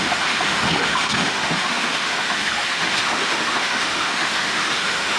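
Creek water running and pouring out of a culvert in a steady rush, with a couple of light knocks about a second in.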